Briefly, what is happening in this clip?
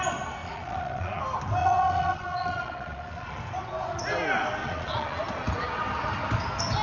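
Youth basketball game on a hardwood court in a large gym: the ball bouncing on the floor, short high sneaker squeaks, and voices of players and spectators shouting and calling out in the hall.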